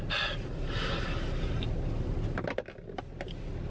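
Steady low rumble in a car cabin, with a brief noisy burst near the start and a quick cluster of clicks and knocks a little past halfway, the last knock the loudest.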